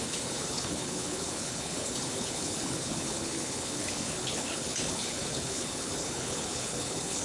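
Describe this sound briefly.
Tap water running steadily over a cutting board, with occasional sharp knocks and scrapes of a knife filleting a sea eel.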